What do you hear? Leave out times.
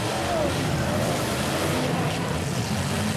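Engines of several full-size demolition derby cars running and revving together in the arena, a loud steady din.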